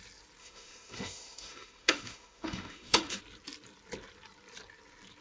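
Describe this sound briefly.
Wooden spoon stirring spinach and cuttlefish in a stainless-steel pot, with irregular knocks and scrapes of the spoon against the pot over a faint sizzle of the food cooking.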